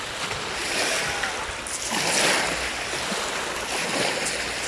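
Small waves washing onto a shingle beach, rising and falling a few times, with wind on the microphone.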